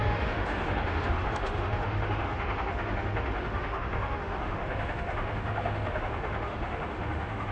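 A passing train heard rumbling on the rails as it draws away, the steady rumble slowly fading.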